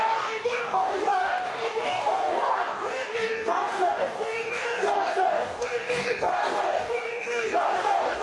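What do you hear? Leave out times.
A crowd of protesters marching and shouting together, many voices overlapping continuously.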